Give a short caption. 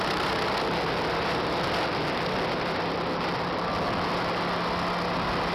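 Steady rush of wind and road noise from a moving vehicle in traffic, with an engine hum held at an even pitch throughout.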